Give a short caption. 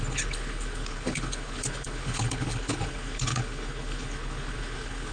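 Metal fork clinking and scraping against a ceramic plate while a plate of pasta is eaten, in scattered short clicks.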